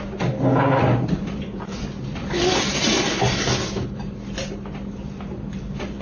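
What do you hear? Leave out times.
Noodles being eaten at a table.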